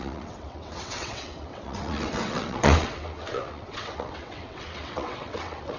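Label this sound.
dog bowl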